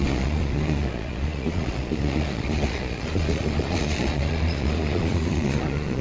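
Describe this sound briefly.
Mixed manifest freight train passing at speed.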